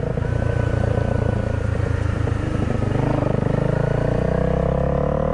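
Honda Rebel 250 motorcycle engine running under way, its pitch rising through the second half as it accelerates.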